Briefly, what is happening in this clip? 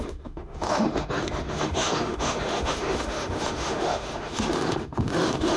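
A knife scraping and sawing at packing tape on a cardboard box: a continuous run of short rasping strokes.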